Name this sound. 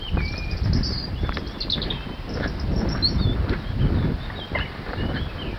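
bird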